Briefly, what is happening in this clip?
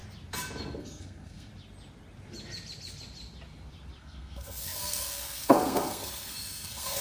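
Water poured into a wooden bowl of peeled chestnuts. Later, fat sizzles in a metal frying pan, with a few knocks as dried fruit is dropped in.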